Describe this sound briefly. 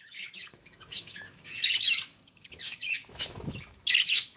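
A flock of budgerigars chirping and chattering almost without pause, quick high-pitched warbles and squawks.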